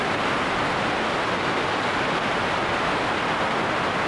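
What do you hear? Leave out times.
Mountain river rushing over rocks: a steady, even rush of water.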